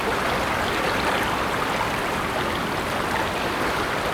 A binaural recording.
Headphones recommended for best listening experience.
A personally "defined" 400 Meter space of the Ilm river revealing its diverse tones, forms and gestures. The night peripheral ambience is relatively calm so there is less masking of the space.
Recording technology: Soundman OKM, Zoom F4.
Landkreis Weimarer Land, Thüringen, Deutschland, 20 April 2021